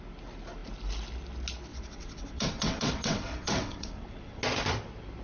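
Sharp clicks and knocks from kitchen utensils at a stainless steel pot while shirataki noodles are laid into a simmering stew: a quick run of about five a little under halfway through, then two more a second later.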